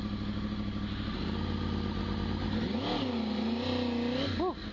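Race-spec 2011 Yamaha R1's crossplane inline-four through a K-Factory titanium exhaust, idling steadily and then revving up and down as the bike pulls away, with a quick sharp blip of the throttle near the end.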